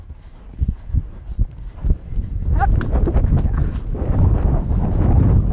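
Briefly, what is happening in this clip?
Horses' hooves thudding on soft grass turf as they are ridden at speed, heard close up from on horseback, an irregular run of dull beats throughout.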